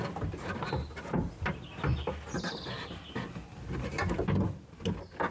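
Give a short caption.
Irregular clicks, knocks and light thuds of hands working parts inside a car door's cavity while the door-lock assembly is fitted back in place.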